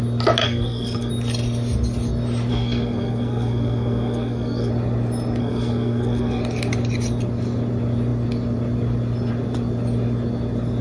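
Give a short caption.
Sculpting tools scraping and tapping on polymer clay.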